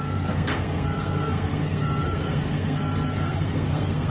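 Loadall telehandler's reversing alarm beeping about once a second over its running engine. A single sharp knock sounds about half a second in.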